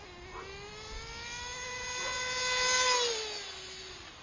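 Kyosho FW-05 nitro RC car's small glow engine at high revs, a high buzzing whine that climbs in pitch and grows louder. About three seconds in it peaks, then it drops in pitch and fades as the car runs off down the street. The engine is tuned to run rich, with its low-speed needle still sluggish.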